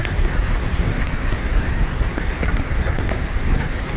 underwater springhead, Utena, Lithuania
underwater springhead in the meadow. dipped my aquarian hydro in it. a lot of sand bruising sounds...
24 March, 16:50